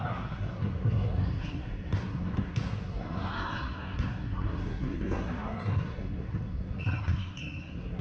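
Volleyball play in a gym: several sharp smacks of the ball being hit or hitting the floor, spaced a second or more apart, amid players' voices.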